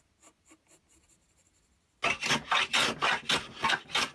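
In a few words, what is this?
hand tool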